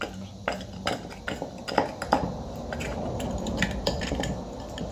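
Plastic clicks and knocks as an electric fan's blade hub is turned and tightened onto the motor shaft by hand, with two louder knocks about two seconds in. A low rumble runs underneath in the second half.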